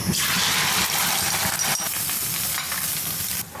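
Meat curry sizzling in an aluminium pot while a metal spoon stirs it: a steady hiss that starts just after the beginning and cuts off suddenly shortly before the end.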